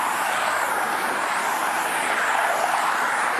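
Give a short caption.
Aerosol spray paint can hissing in one long continuous spray, close to the microphone.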